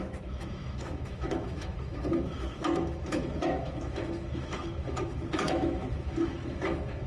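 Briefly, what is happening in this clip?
Scattered sharp metallic clicks and knocks of a 9/16 wrench and fingers working a fuel-line fitting loose under a generator's fuel tank, irregular.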